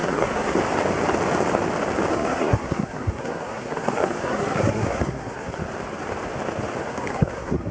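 Rain falling on a portaledge's fabric rain fly: a dense hiss with many separate drop hits close to the microphone. The downpour eases a little about four and a half seconds in.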